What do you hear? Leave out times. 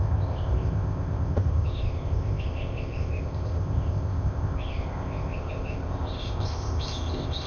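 Small birds chirping in short repeated phrases.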